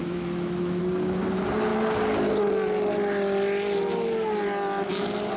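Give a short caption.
Racing car engines at speed as several historic race cars pass one after another, each engine note slowly rising and falling in pitch.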